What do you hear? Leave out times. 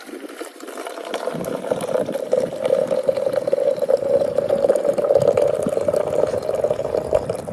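Hot Arabic coffee (qahwa) poured in a thin stream from a metal kettle into a dallah coffee pot.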